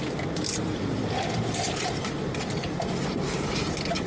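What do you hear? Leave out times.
Steady low hum inside a parked car's cabin, with scattered faint clicks and scrapes of a plastic fork in a cardboard fries box and quiet chewing.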